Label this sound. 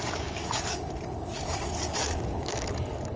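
leaves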